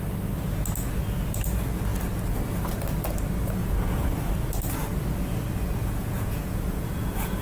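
Scattered clicks of a computer mouse and keyboard, about seven single clicks spread unevenly over several seconds, over a low steady hum.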